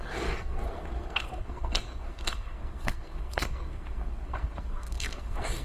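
Close-miked chewing of a soft filled bread roll, with sharp wet mouth clicks about twice a second and a longer tearing bite sound near the start.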